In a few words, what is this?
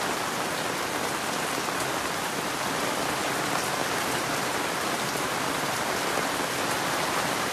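rain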